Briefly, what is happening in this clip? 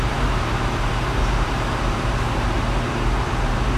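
Steady background noise: an even hiss with a low, constant hum underneath.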